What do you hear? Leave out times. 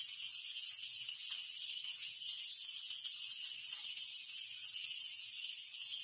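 Steady, high-pitched buzzing of an insect chorus in the forest, unbroken throughout.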